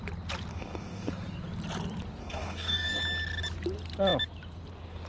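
Minelab Equinox 800 metal detector sounding a steady high beep about two and a half seconds in, lasting about a second, with a short repeat a moment later: a signal on a metal target. Under it runs the steady low rush of flowing river water with scattered small splashes.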